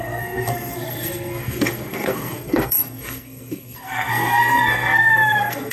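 A rooster crows once, a single long call of about two seconds near the end. It comes after a few sharp clicks, the loudest about two and a half seconds in.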